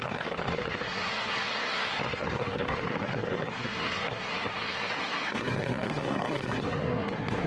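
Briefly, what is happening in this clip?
Set-piece fireworks going off in a dense barrage of bangs and crackling.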